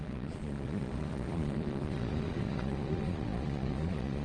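Cabin noise of a jet airliner taxiing after landing: a steady low rumble with a steady hum from the idling engines, a second, higher hum joining about three seconds in.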